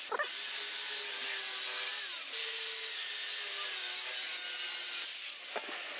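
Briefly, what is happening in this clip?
Handheld circular saw cutting a foam-core epoxy composite panel.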